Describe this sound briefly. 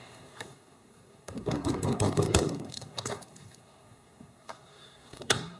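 Metal hand tool prying and scraping at the edge of a plastic enclosure to work a stuck circuit board loose.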